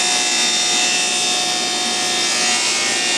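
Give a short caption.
Sliding table saw cutting an oak board.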